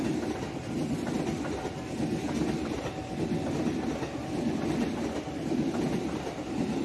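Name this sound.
electric train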